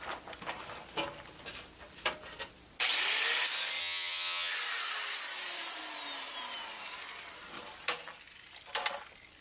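A handheld rotary power tool starts abruptly about three seconds in, whining up in pitch, runs loud for about a second and a half, then spins down in a long falling whine. Before and after it, the loose sheet-metal fender panel clatters and knocks as it is handled.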